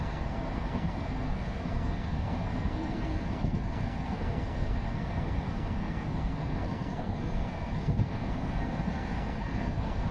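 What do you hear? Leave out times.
A moving train, heard from inside a carriage: a steady, loud low rumble of the running carriage on the track.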